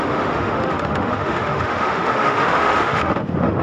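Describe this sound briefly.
Steady rush of wind on the microphone of a moving motorcycle.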